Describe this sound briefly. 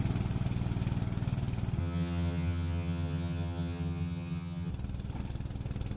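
Riding mower's engine running steadily under load while its deck blades cut and shred brush.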